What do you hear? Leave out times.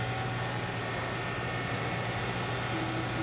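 The 15 hp electric motor drive of a Blommer carbon-steel jacketed melting tank running its sweep agitator: a steady low hum with fainter steady higher tones.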